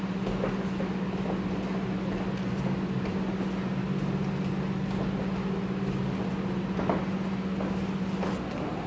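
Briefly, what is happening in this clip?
Shoes stepping and shuffling on the padded canvas of a boxing ring during footwork drills: irregular light thuds and scuffs.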